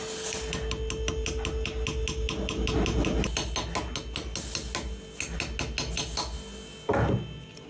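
Light, rapid hammer taps on a press tool, about five a second, gently driving a ring into its seat on a BMW N47 diesel engine during assembly. One heavier knock comes near the end.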